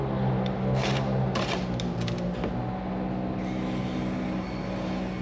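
Kaiweets ES20 electric screwdriver's small motor running steadily as it backs out Torx screws, its pitch stepping up about one and a half seconds in, with a few light metallic clicks. The motor is really dragging on the larger Torx screws.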